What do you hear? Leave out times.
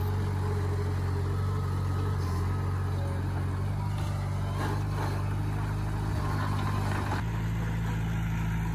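Diesel engine of heavy earthmoving machinery running steadily, a low drone with scattered light clicks.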